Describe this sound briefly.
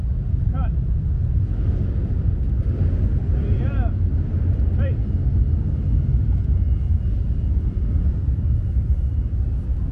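Steady low rumble of an outdoor city background.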